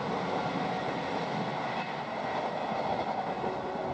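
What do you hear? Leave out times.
Diesel-hauled passenger train passing close by, its coach wheels clattering in a steady rhythm over the rail joints.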